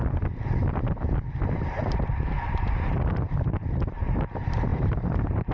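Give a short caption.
Wind buffeting the action camera's microphone as a road bike descends at speed, a loud continuous rush with a gusty low rumble and tyre noise from the asphalt. A thin steady whine runs underneath.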